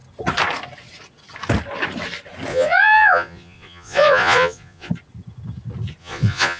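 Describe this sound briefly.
Paper and a folder being handled in scattered bursts of rustling, with small knocks.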